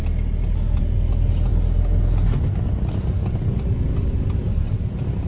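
Hyundai car running, heard from inside the cabin: a steady low rumble of engine and road noise.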